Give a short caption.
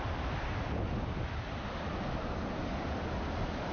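Sea surf washing onto the beach in a steady wash of noise, with wind rumbling on the microphone.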